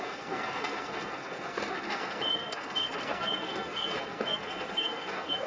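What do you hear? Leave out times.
Heritage train of maroon coaches rolling along a platform, steady wheel-on-rail rumble.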